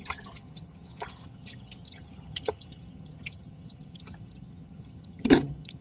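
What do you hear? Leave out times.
Water poured from a plastic bottle splashing and dripping on a car's door panel, with small clicks and knocks of the bottle.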